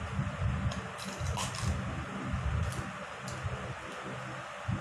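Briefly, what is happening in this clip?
Biting into and chewing a green mango, with several sharp crunches of the bites. An electric fan whirs steadily underneath.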